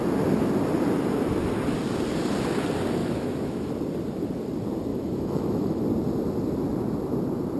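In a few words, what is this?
wind and surf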